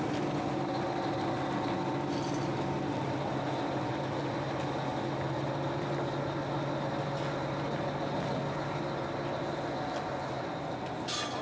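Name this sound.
crane engine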